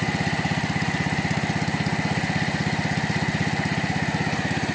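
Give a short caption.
Small petrol-engine water pump running steadily at constant speed, pumping water out of a pond.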